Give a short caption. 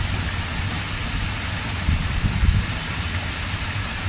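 Small rocky stream running over boulders in little cascades: a steady rush and splash of water.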